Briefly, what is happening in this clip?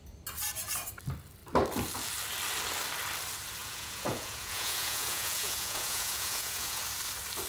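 Abalone sautéing on a teppanyaki griddle: steady sizzling, broken by many sharp clicks and scrapes of metal utensils against the hot plate.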